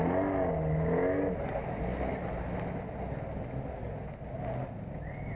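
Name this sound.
vehicle engine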